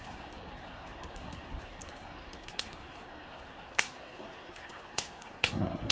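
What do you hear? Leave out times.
Steady rain hiss with scattered sharp ticks.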